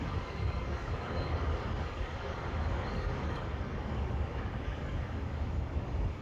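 Cummins ISL9 diesel engine of a 2010 New Flyer D40LF transit bus pulling away, a steady low rumble that fades slightly near the end.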